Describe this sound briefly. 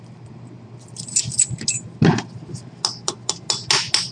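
Small metal clicks and rattles from handling a brass padlock lock cylinder and small metal parts.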